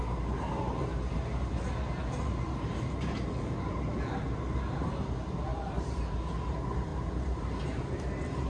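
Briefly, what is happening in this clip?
Alstom Movia R151 metro train running at steady speed, heard from inside the car: a continuous low rumble of wheels on rail with a steady whine from the electric drive above it.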